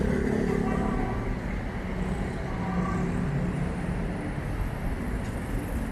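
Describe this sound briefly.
Steady road traffic noise from passing cars, vans and motorcycles.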